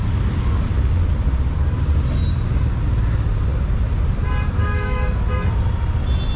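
Low, steady rumble of a motorcycle engine and surrounding street traffic. A vehicle horn honks in a few short blasts a little past the middle.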